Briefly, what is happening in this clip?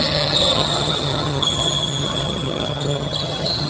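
Sports-hall background noise during a volleyball match: a steady noisy hum with faint high tones and no clear ball strikes.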